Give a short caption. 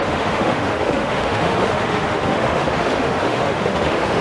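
Motorcycle riding along, heard from on the bike: a steady, dense rush of wind buffeting the microphone over the running engine and road noise.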